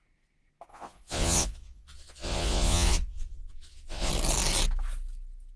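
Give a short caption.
Velcro hook-and-loop strips being ripped apart in a series of pulls: a few short rips.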